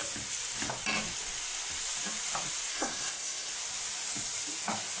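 Mushrooms and vegetables sizzling in a non-stick pan as they are stirred with a wooden spoon, with a few sharp knocks of the spoon against the pan.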